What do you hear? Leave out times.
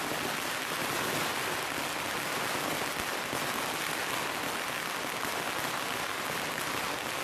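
Long strings of firecrackers going off in a continuous, dense, rapid crackle.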